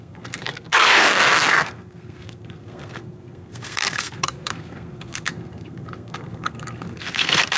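Sticky tape ripped off its roll in one loud, second-long rip, followed by small crinkles and taps of cardstock being handled. More tape rips off the roll near the end.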